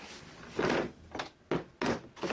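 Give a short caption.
Steel brake tools and a hard plastic tool case being handled: a string of separate knocks and clatters.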